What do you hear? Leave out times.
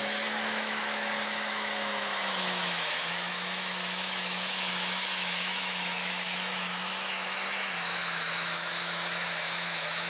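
International 666 pulling tractor's diesel engine at full throttle under heavy load as it drags a weight-transfer sled, a loud steady drone held near one pitch.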